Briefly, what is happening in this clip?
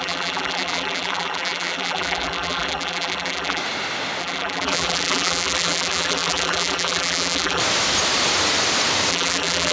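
Steady rush of a tall waterfall's falling water.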